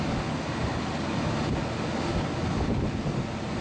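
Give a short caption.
Moving air buffeting the microphone: a steady rushing noise with an uneven low rumble.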